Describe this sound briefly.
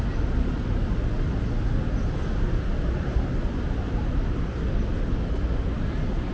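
Steady low rumble of harbourside outdoor ambience: distant engine noise and wind on the microphone, with no single event standing out.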